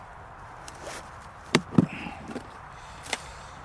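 Handling noise: a few sharp clicks and knocks as things are picked up and moved by hand, the two loudest close together about two seconds in, over faint steady background noise.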